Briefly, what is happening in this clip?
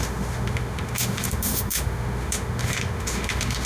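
Wooden chopsticks clicking and scraping in a bowl of UFO instant yakisoba as the noodles are mixed.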